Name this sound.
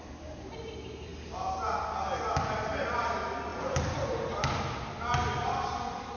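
basketball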